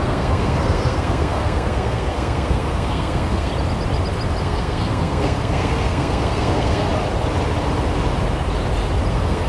金崙村, Taimali Township - Birdsong
Birdsong, In embankment, The distant sound of embankment construction, Train traveling through
Zoom H2n MS +XY